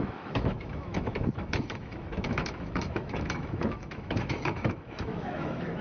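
Outdoor city ambience: a steady low rumble of traffic and wind. Through the middle there is a run of irregular sharp clicks and taps, several a second, that stop shortly before the end.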